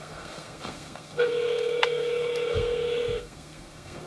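Telephone ringback tone heard through a mobile phone's earpiece: one steady ring about two seconds long, starting a little over a second in, the signal that the number being called is ringing at the other end.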